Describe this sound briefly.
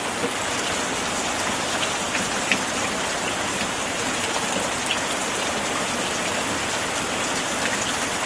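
Steady rain.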